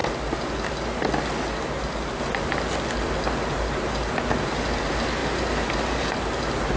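A small low-temperature Stirling engine running quietly on heat from a cup of hot water: a faint background with a handful of faint, irregularly spaced ticks from its gears and linkage.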